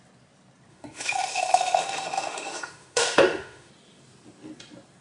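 Liquid poured into a glass for about a second and a half, with a steady ringing tone as it fills, followed by one sharp knock, like a glass or bottle set down on the table, and a few faint clicks.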